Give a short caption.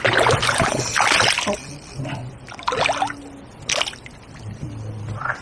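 Water splashing as a hooked tench thrashes at the surface and is drawn into the landing net at the margin.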